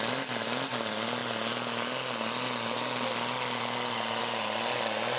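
A John Deere pulling tractor's diesel engine running hard under full load as it drags a weight-transfer sled, black smoke pouring from the stack. It is a loud, steady drone whose pitch wavers slightly.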